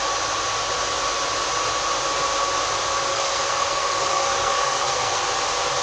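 Electric multiple unit standing at the platform with its auxiliary machinery running: a steady whining hum with a high hiss.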